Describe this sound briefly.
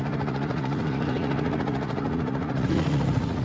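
Motorbike engines running at a steady pace.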